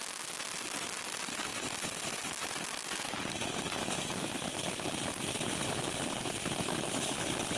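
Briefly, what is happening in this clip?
Topgun TG4252 Galactic Warship ground fountain firework burning: a steady spraying hiss of sparks with crackling and a few sharp pops.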